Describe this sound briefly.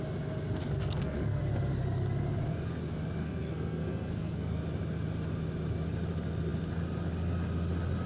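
A vehicle's engine running steadily under way, with road noise and a faint steady whine.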